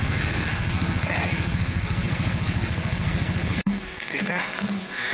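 A small engine running steadily with a fast, even beat, cut off abruptly about three and a half seconds in.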